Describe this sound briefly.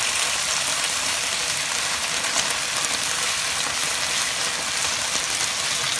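Marinated beef slices frying in hot oil in a nonstick pan: a steady sizzle with fine crackling.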